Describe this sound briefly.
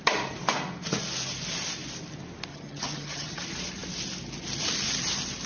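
Clear plastic wrapping crinkling and rustling as an electric cooker is handled and unwrapped.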